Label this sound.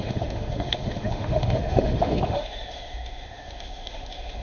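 scuba bubbles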